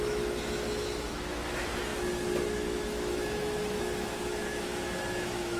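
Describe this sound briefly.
Avid CNC router running as it finishes slotting a 1/8-inch aluminum plate with a single-flute end mill, its spindle whine and dust-collection suction steady and loud.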